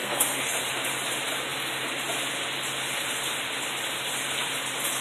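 Heavy hurricane rain falling steadily, an even hiss of rain pouring onto the lawn, street and porch, with a couple of brief sharper crackles of nearby drops.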